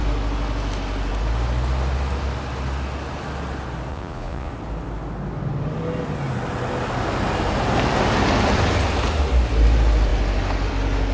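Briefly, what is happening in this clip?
A Jeep Grand Cherokee's engine pulling away from the curb and fading into street noise.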